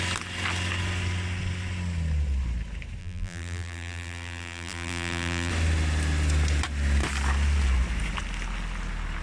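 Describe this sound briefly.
A car engine idles and revs gently as the car creeps forward over cans and plastic bottles. Sharp cracks and pops come as they burst under the tyre, a few times over. The sound cuts abruptly and starts again several times.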